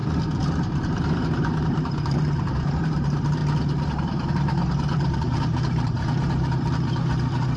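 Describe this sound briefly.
Demolition derby car's engine running loud through open straight exhaust stacks, heard from inside the stripped cabin while the car idles and rolls at low speed.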